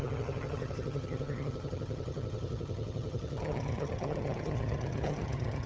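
Vehicle engine idling with an even low pulse. From about three and a half seconds in, irregular knocks and clatter join it.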